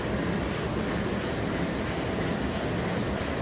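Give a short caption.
Sulzer 6RTA62 six-cylinder two-stroke marine diesel main engine running at full speed: a loud, steady mechanical din with no let-up.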